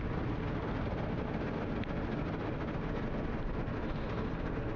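Ryko SoftGloss XS 2.0 car wash's spinning cloth brushes buffing the doors amid water spray, a steady rush heard from inside the car's cabin, with one short click about two seconds in.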